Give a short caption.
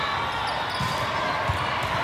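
The continuous din of a large hall full of volleyball courts: many voices of players and spectators blended together, with frequent short thuds of volleyballs being struck and bouncing, and brief high-pitched squeaks throughout.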